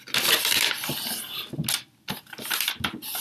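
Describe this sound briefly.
A sheet of origami paper being folded in half diagonally by hand.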